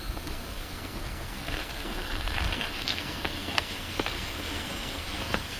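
Mountain bike rolling over a dirt and grass trail: irregular clicks and rattles from the bike over a steady low rumble.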